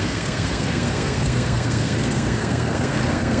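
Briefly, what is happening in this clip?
Steady roadside traffic noise: a continuous hum of passing vehicles.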